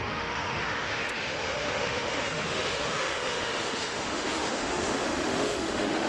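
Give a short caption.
Airbus A330 twin-engine jet airliner on final approach, its engines rumbling and growing louder as it comes in low overhead.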